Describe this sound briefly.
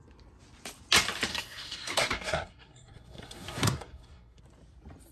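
Handling noise from boat wiring work: irregular knocks, clicks and thuds with patches of rustling as electrical wires are handled and pulled, and carpet is lifted over a wooden compartment.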